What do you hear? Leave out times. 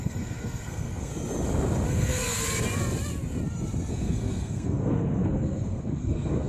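Quadcopter drone's electric motors and propellers whining.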